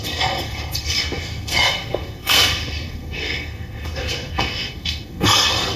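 A man breathing hard in short puffs during burpee reps, with one sharp slap about halfway through, the loudest sound, as of a body hitting the floor.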